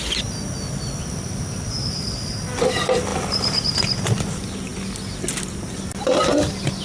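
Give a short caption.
Scattered knocks and clatter of firewood and embers being set down on an upturned aluminium plate, a few separate bumps. Birds chirp in short rapid trills in the background.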